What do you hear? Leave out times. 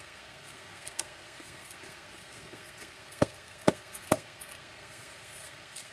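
Sharp wooden knocks of log striking log as a log is set into a stacked-log fire wall.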